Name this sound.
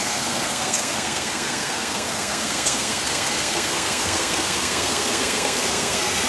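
stream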